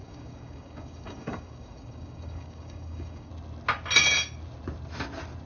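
Kitchenware handling: a few light knocks, then a loud ringing metal clink about four seconds in and a softer one about a second later, like a utensil striking a dish. A faint low hum runs underneath.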